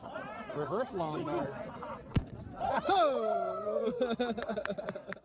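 People's voices outdoors, with one sharp pop about two seconds in. The pop is the ejection charge of the Cesaroni F36 reload motor firing at the end of its 8-second delay, after the rocket has come down.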